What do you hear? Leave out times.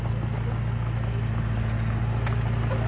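Small crawler bulldozer's engine running at a steady pitch as the machine tracks over loose soil.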